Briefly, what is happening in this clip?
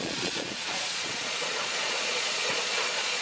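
Steady hiss of live steam escaping from beneath a standing NRZ class 16A Garratt steam locomotive, blowing down beside the wheels onto the ground.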